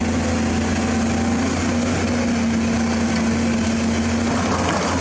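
Large Caterpillar crawler bulldozer's diesel engine running loud and steady with a constant drone while the dozer pushes broken rock.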